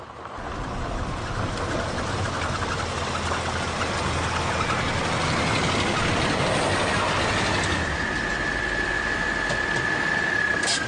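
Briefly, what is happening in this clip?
Small cab-over truck drives up.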